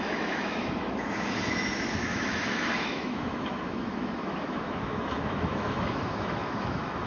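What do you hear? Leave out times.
London Underground Piccadilly line 1973 Stock tube train running round curved track.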